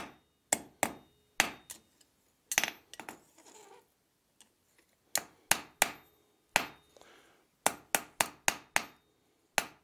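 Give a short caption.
Hand hammer striking a hot quarter-inch round bar on a steel anvil to bend it in half. Quick blows come in four runs separated by short pauses, most with a brief high ring from the anvil.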